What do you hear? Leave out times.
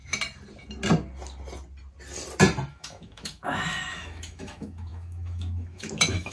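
Scattered clinks and taps of fingers, spoons and a fork against metal plates and ceramic soup bowls during a meal, with a few longer noisy stretches among the clicks.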